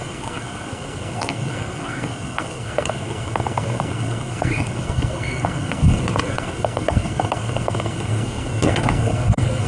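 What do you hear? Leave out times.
Screwdriver working out the screws of a Kada 1250G gas compressor's plastic housing, with the housing handled on the bench.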